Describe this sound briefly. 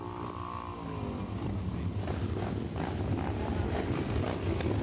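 A column of motorcycles, mostly Harley-Davidson V-twins, running at low speed in a steady deep rumble.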